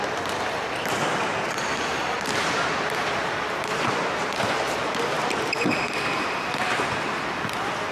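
Basketballs being dribbled and bouncing on court surfaces: irregular sharp knocks over a steady background hiss, with a cluster of louder knocks a little past the middle.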